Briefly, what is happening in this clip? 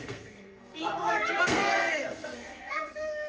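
A group of children talking and calling out together.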